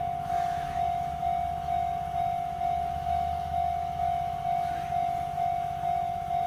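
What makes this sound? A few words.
crossing bell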